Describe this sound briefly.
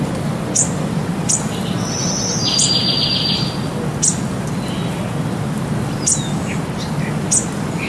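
Birdsong ambience.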